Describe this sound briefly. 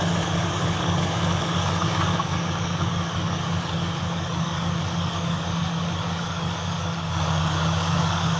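Diesel engines of a crawler bulldozer and a Komatsu hydraulic excavator running steadily at working revs, with a high whine that slowly slides down and back up in pitch.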